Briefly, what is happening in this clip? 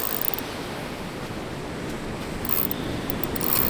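Steady wind and breaking surf on an open beach, with wind rumbling on the microphone.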